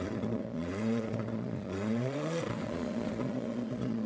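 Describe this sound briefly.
Car engine revving: a steady engine note that climbs sharply in pitch several times and drops back.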